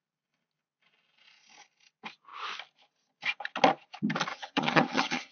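Sticky outdoor carpet tape being peeled and pressed down by hand onto a plastic mould: irregular ripping and scraping sounds that start about one and a half seconds in.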